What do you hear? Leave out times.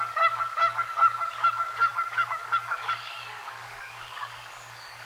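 Birds calling in two loud runs of rapid, repeated notes.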